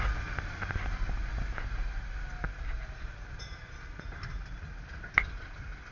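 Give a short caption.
Tractor engine running steadily as it tows an open passenger carriage along a rough dirt road, with the carriage rattling and two sharp knocks as it jolts over bumps.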